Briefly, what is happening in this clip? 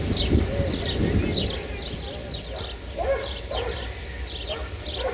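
Small birds chirping over and over in short, sharp notes.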